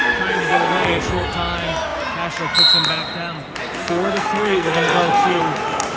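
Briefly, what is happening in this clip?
Spectators and coaches shouting in an echoing gym during a wrestling bout.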